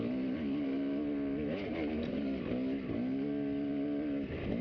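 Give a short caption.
Dirt bike engine revving up and down over and over as the rider works the throttle over rough ground, with a few sharp knocks from the bike.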